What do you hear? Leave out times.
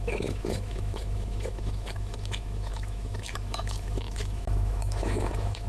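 Close-miked chewing of bakso meatballs and noodles: wet mouth sounds, smacks and bites, with scattered sharp clicks, a few of them louder.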